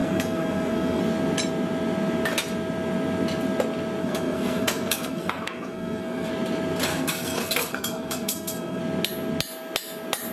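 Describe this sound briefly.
Smith's hand hammer striking a handled punch on hot iron over an anvil: a few scattered blows.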